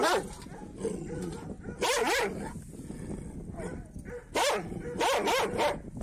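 Kangal shepherd dog barking, about five loud drawn-out barks with some time between them. The owner thinks it has probably heard wolves.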